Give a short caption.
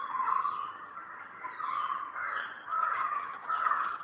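A chorus of birds: a dense run of repeated mid-pitched calls, with many short, high chirps sliding downward over them.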